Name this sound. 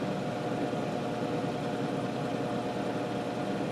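milling machine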